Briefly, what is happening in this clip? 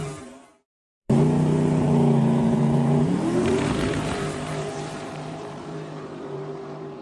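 Chevelle drag car's engine at full throttle down the drag strip.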